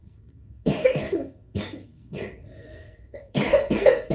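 A person coughing in two short bouts, about half a second in and again around three and a half seconds in.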